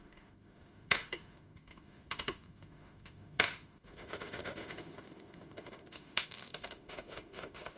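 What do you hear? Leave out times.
Sharp metallic clicks and clinks of exhaust springs being unhooked with a spring-puller hook, and of the old exhaust pipe being worked loose from a scooter engine, with softer scraping and rattling between the clicks.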